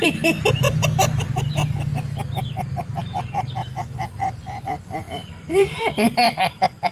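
A man's rapid, staccato cackling laugh, about five short pulses a second, performed as a mock spirit possession; it grows louder about five and a half seconds in.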